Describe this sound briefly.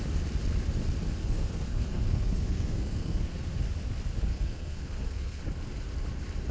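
Outboard motor of a small boat running at speed, with water rushing past the hull.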